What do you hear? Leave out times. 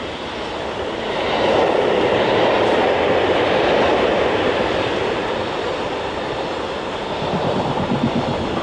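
Container freight train passing at speed.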